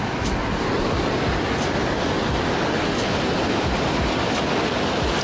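Ocean surf breaking and washing up the beach around the listener: a steady, even rush of waves and foam.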